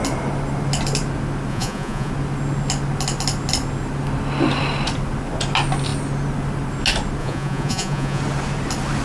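Computer mouse clicks and keyboard key presses, scattered and faint, with two louder clicks about six and seven seconds in, over a steady low hum.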